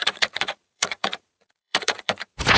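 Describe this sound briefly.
Typing on a computer keyboard: irregular quick key clicks, bunching into faster spells a few times with short pauses between.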